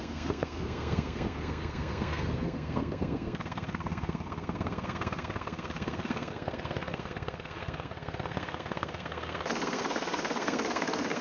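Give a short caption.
Sikorsky UH-60 Black Hawk helicopter hovering and flying close by with a sling load, its rotors and twin General Electric T700 turboshaft engines running steadily under load. The sound shifts abruptly in tone several times.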